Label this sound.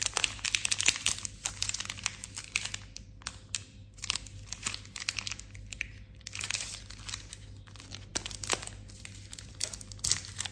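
snack wrapper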